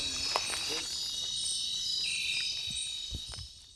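Insects chirping in a steady high-pitched outdoor night ambience, with a few faint low knocks near the end, fading out at the close.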